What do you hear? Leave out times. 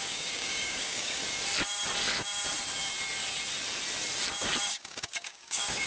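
Bowl gouge cutting a spinning wood-and-acrylic resin blank on a wood lathe: a loud, hissing scrape in long passes.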